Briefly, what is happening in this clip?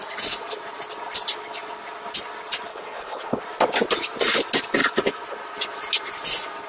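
Plastic wrap on a barn door being cut and peeled back by hand.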